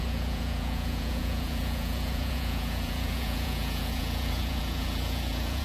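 BMW 340i's turbocharged 3.0-litre straight-six, fitted with a Pure800 upgrade turbo, idling steadily.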